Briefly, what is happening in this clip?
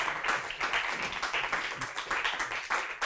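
Audience applauding.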